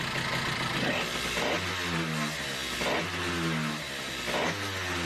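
Zip 2000 scooter engine running, its revs rising and falling about once a second as the throttle is blipped.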